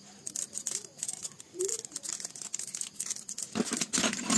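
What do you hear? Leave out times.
A small cardboard box and the clear plastic wrapper of a kneadable eraser being opened by hand.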